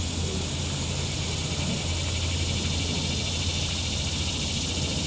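Steady chorus of insects in the summer trees, a dense high hiss that does not change, over a low steady hum.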